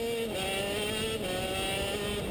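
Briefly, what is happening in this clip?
Racing kart engine heard from on board, its revs climbing on the straights and dropping off into the corners again and again.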